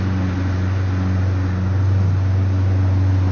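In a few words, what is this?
satchel clasp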